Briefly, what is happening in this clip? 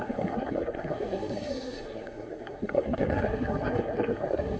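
Scuba regulator breathing heard underwater.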